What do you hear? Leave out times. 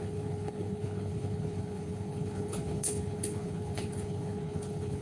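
YUI M40 air fryer running, its fan giving a steady hum, with a few light clicks over it.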